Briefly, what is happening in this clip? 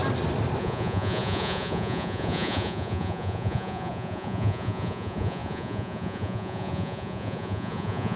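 Volvo B9TL double-decker bus under way, heard from inside the lower deck: its six-cylinder diesel drones steadily along with road and body noise.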